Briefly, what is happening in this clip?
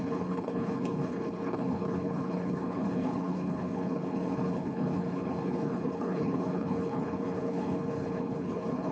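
CRJ-900's rear-mounted General Electric CF34 turbofans heard from inside the cabin.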